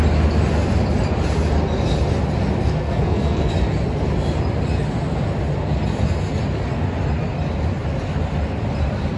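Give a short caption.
Freight train cars rolling past on the rails.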